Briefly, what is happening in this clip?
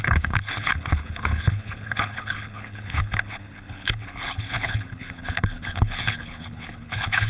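Snowmobile engine running at a steady cruising pitch.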